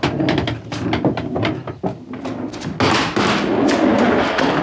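Quick footsteps and high-heel clicks, then, about three seconds in, a child's small wheeled suitcase rolling across a hardwood floor with a steady rumbling hiss.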